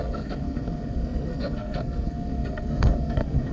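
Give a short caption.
Wheelchair rolling along a tarmac path: a steady low rumble with a faint constant whine, broken by knocks and jolts from the surface.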